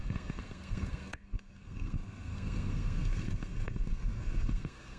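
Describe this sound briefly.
Open-sided Pinzgauer off-road truck driving along a bumpy dirt track: a continuous low rumble with many body rattles and knocks as it jolts over the ground.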